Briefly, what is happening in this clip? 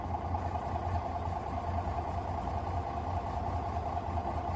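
Cummins 250 non-turbo inline-six diesel of a 1970 XM818 6x6 army tractor truck running steadily, with no revving.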